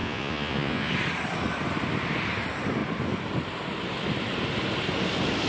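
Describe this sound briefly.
Road traffic noise.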